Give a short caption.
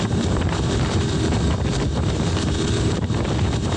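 Tow boat's engine running steadily at speed, a constant hum under heavy wind buffeting on the microphone and the rush of the wake.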